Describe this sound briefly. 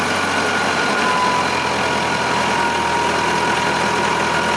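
1974 Allis-Chalmers 840 wheel loader's engine running with a steady whine.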